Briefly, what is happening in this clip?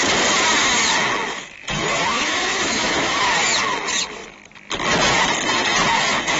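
Small radio-controlled car driving on a rough road, the camera riding on it.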